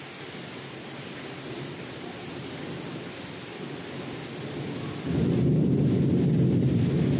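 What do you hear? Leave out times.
Heavy rain falling steadily with a constant hiss.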